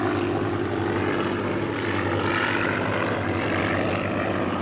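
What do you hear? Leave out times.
Two Hawker Nimrod biplanes and a Hawker Sea Hurricane flying past overhead in formation, their Rolls-Royce V12 piston engines (Kestrels in the Nimrods, a Merlin in the Hurricane) running together as several engine notes.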